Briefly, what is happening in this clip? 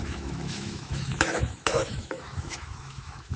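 Metal spoon stirring and scraping a thick chili paste of minced chicken as it fries in a small electric frying pan, with several sharp clinks of the spoon against the pan.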